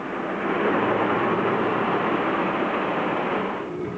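A car running close by, heard as a steady, even rush of noise.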